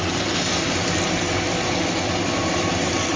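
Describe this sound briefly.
Leafy greens sizzling in a hot wok as water is poured in and stirred with a plastic spatula, over a steady low mechanical hum.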